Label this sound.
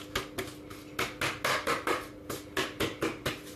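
cake pan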